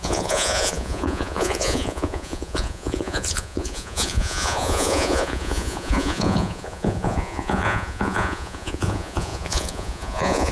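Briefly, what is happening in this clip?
Close-miked mukbang eating sounds of two people eating rice, grilled rockfish and side dishes: chewing, smacking and crunching, with many short clicks. There are several louder bursts.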